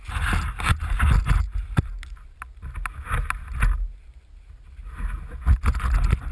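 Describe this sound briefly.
A snowboard sliding through deep powder snow.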